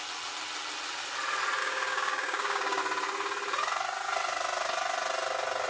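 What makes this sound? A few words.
jigsaw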